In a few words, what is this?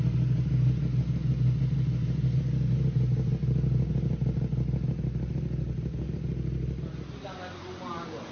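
motorcycle engine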